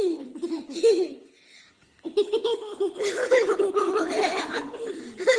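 Children laughing and giggling in two bouts: a short one at the start, then a longer, louder one from about two seconds in.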